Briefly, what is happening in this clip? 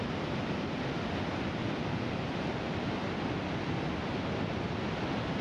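Fast mountain river rushing through boulder-strewn white-water rapids: a loud, steady rush of water.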